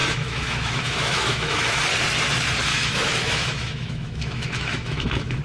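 Clear plastic packaging bag rustling and crinkling while a pair of stretch-denim jeggings is pulled out and shaken open, with one short sharp click about two-thirds of the way through.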